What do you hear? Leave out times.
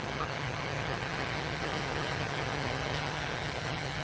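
SEPTA Regional Rail electric multiple-unit train passing close by.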